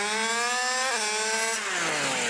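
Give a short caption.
The 30.5 cc two-stroke engine of a 1/5-scale RC car revving.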